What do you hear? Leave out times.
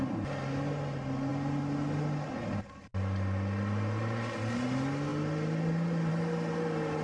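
Toyota Land Cruiser 4WD engine working under load on a steep off-road hill climb, its revs rising and falling again and again as the driver feathers the throttle.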